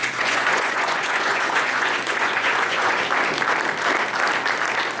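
Audience applauding. The clapping breaks out all at once and goes on steadily.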